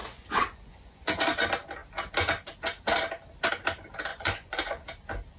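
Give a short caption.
Handling noise.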